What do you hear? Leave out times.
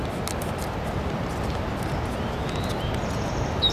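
Kami origami paper being creased and folded by hand: faint scattered crinkles and clicks over a steady low outdoor rush.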